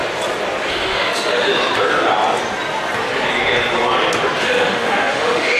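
Crowd chatter echoing in a school gymnasium while a free throw is taken, with a few soft basketball bounces. The crowd gets louder near the end as the shot goes up.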